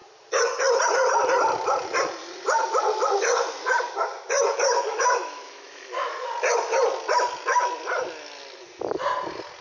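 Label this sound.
dog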